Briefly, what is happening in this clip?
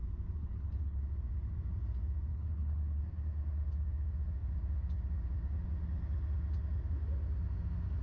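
BNSF diesel-electric locomotives of a freight train approaching and passing close by, their engines a loud, steady low rumble.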